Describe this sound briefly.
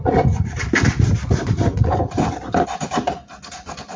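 A few short scrapes of a utility knife trimming the edge of a PVC block.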